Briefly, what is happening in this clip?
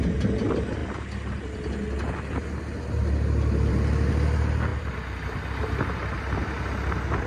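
Old 4-tonne site dumper's diesel engine running as it is driven, freshly started after standing unused for a while.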